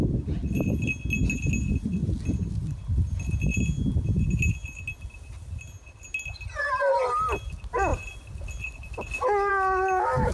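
A small bell on a hunting dog's collar tinkles in short pulses as the dog ranges through dry grass, over rustling and footsteps in the vegetation. From about six and a half seconds in, an animal gives several long, drawn-out calls, wavering at first and then held steady for about a second each, louder than the bell.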